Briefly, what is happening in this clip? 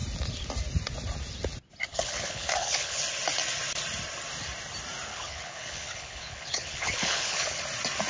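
Diced onions and lamb pieces frying in hot oil in an aluminium pot over a wood fire, with a metal ladle clinking and scraping against the pot as the food is stirred.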